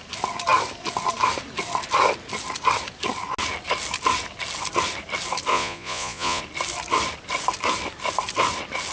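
Stone roller grinding wet spice paste on a flat stone slab (shil-nora), in rhythmic back-and-forth scraping strokes of about three a second.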